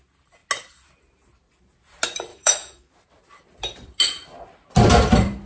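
A metal spoon knocking and scraping against a glass mixing bowl as crumbly pie-crust dough is turned out, in a few sharp separate clinks. About four and a half seconds in comes one louder, deeper thud.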